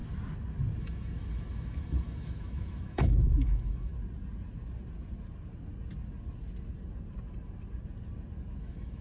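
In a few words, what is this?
car door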